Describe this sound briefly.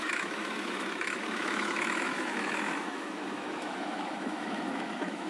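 Small electric gear motor whirring steadily as it drives a miniature sliding gate along its rod and toothed rack.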